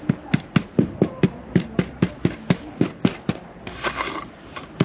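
Rapid, regular knocking, about four sharp strikes a second, with a short scraping hiss about three and a half seconds in.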